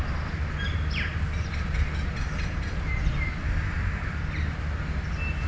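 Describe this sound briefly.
Birds chirping now and then over a steady low rumble of background noise; the notes are short and high, some falling quickly in pitch.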